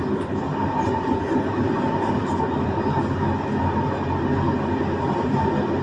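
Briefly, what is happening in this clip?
Passenger train running along the track, heard from the rear of the last carriage: a steady rumble of wheels on rails with a faint, steady high whine and a few light clicks.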